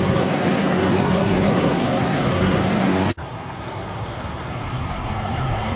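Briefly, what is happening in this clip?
A machine's motor running with a steady low hum.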